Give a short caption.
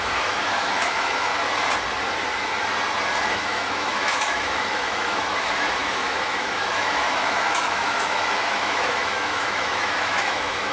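A couple of light clinks.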